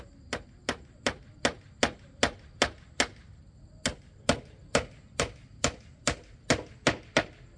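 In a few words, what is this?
chopping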